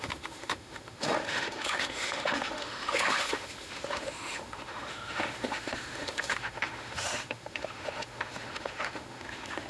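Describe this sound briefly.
Hands splashing and sloshing in shallow water among rocks.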